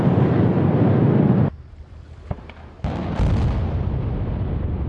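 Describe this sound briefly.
Explosive demolition charges going off on an old steel truss bridge span.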